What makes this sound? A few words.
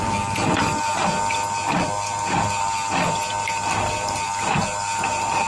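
plating machine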